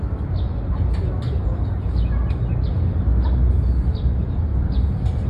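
A small bird chirping repeatedly, short high falling notes about twice a second, over a steady low rumble.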